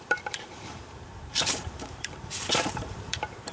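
Strike Force ferrocerium fire-starting rod scraped with its striker, throwing sparks: two short scrapes about a second apart, then a louder one right at the end. Small metal clicks come between the strokes as the tool is handled.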